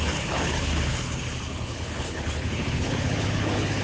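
Low, steady engine rumble over a faint hiss.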